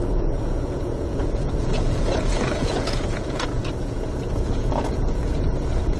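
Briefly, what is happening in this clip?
Four-wheel-drive vehicle driving slowly over a rutted dirt track, heard from inside the cab: a steady low engine and road rumble, with a few sharp clicks and knocks.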